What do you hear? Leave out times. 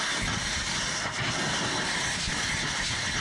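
Spray cleaner hissing in one long continuous blast to flush dust out of jackhammer parts.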